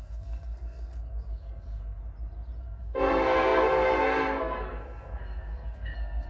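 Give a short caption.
Union Pacific diesel locomotive's air horn sounding the grade-crossing signal as the train approaches: two long blasts, one short.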